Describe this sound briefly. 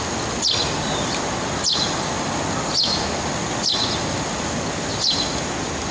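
Eurasian tree sparrow calling persistently.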